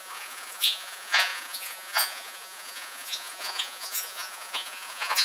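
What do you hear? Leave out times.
A metal fork scraping and clicking against grilled oyster shells as oysters are scooped out and eaten, in scattered short clacks and scrapes.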